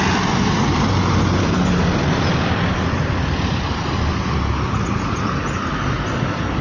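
Steady outdoor ambience: an even hiss over a low rumble, with no single event standing out.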